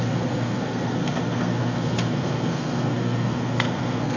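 Steady background hum and hiss, with a few faint clicks as a small circuit board is handled on a table.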